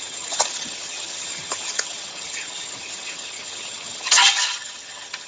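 A single shot from a Crosman 760 Pumpmaster pump-up air rifle about four seconds in: a sharp pneumatic crack with a short whoosh.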